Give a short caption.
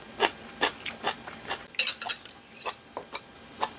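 A person slurping noodles from a bowl of gomtang beef bone soup.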